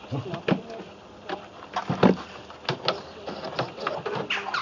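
Irregular light knocks and clicks of wooden flooring planks being handled and pressed together on a wooden board, with one louder knock about one and a half seconds in.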